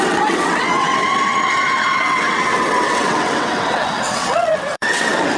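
Steel roller coaster train running fast along its track with riders screaming, one long scream held for several seconds. The sound cuts off abruptly near the end.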